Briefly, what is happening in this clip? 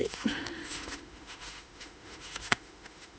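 Foil trading-card booster pack wrappers crinkling and being torn open, with the cards inside handled.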